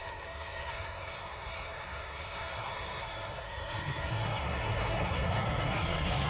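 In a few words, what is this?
jet airliner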